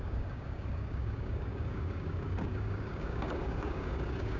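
Land Rover Discovery II engine idling steadily with a low rumble, with a few light clicks in the second half.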